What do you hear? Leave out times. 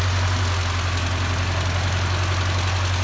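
Small antique tractor's engine idling steadily with a low, even hum.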